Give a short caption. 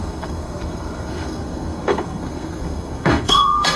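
Kitchen cookware and utensils being handled.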